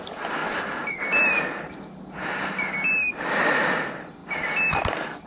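A person breathing heavily close to the microphone, with a short rising whistle at the start of each breath, about every second and a half to two seconds. A sharp click comes about five seconds in.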